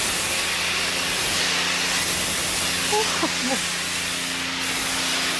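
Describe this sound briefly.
Pressure-washer foam cannon spraying snow foam onto a car: a steady, loud hiss of spray with a steady low hum underneath.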